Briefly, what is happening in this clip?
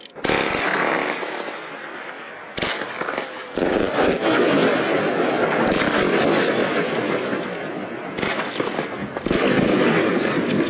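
Funke Goldstrobe 20 mm firework battery firing.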